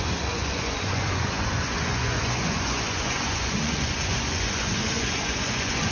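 Steady splashing hiss of fountain jets falling into their stone basins, with a low rumble underneath.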